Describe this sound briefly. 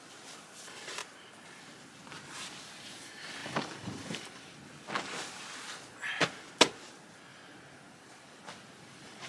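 Tanned hide and leather gear being handled and spread out on sandy ground.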